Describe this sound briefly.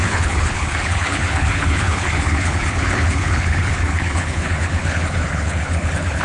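1963 Chrysler Crown Imperial's 413 V8 engine idling steadily, a low even drone.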